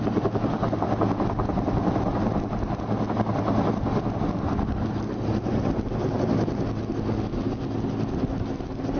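Search-and-rescue helicopter hovering low overhead: steady rotor and engine noise with an even low drone.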